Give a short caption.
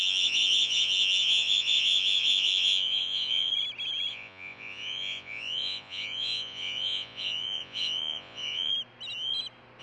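Juvenile ospreys screaming on the nest.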